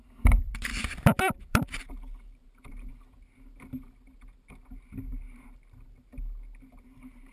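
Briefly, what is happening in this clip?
Steady low rumble of wind and water around a fishing kayak on open water, with faint small knocks.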